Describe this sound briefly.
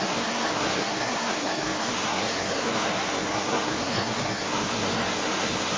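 Boyana Waterfall, a mountain waterfall pouring onto rocks: a steady, even rush of falling water that does not change.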